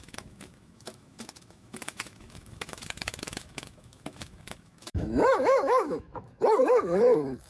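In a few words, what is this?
dog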